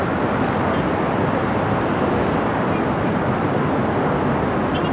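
Steady road traffic noise: an even, dense hum of passing vehicles, with a few faint ticks near the end.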